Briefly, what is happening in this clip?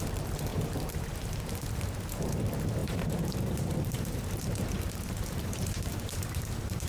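Steady rain mixed with a crackling fireplace.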